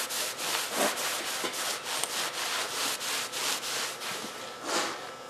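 Hand scrubbing back and forth on the wooden side of an antique library card catalog, in fast even strokes about five a second, lifting off caked-on dirt; the scrubbing stops near the end.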